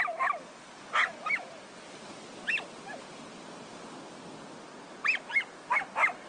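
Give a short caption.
A dog barking in short, sharp yips: one early on.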